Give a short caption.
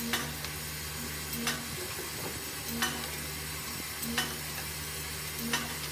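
Paint roller handle iron-ring inserting machine running.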